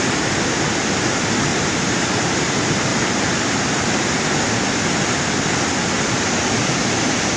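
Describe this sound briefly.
Fast-flowing river rushing and churning over rocks, a steady loud wash of water noise.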